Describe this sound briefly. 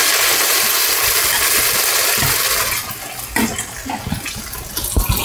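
Wet poached peach half sizzling in a hot cast-iron skillet.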